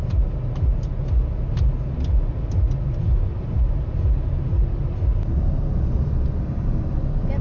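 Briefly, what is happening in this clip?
Road and engine rumble inside a moving limousine's cabin.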